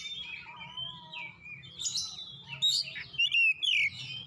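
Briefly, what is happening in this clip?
Oriental magpie-robin (kacer) singing at length: quick, varied phrases of clear whistled notes, many of them sweeping up and down, coming in bursts with short pauses between.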